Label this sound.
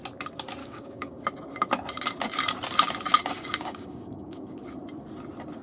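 tools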